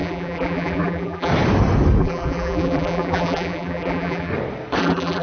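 Nearby lightning strike and its thunderclap: a sudden loud crack that rumbles off, heard twice as the clip replays, about one and a half seconds in and again near the end.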